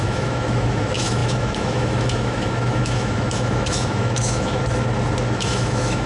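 Tarot cards being handled and laid out: a string of light clicks and slides starting about half a second in, over a faint steady hum.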